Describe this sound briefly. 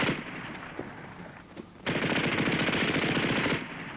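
Machine gun firing in long bursts of rapid fire: two fainter bursts.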